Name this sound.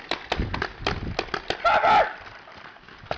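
paintball gun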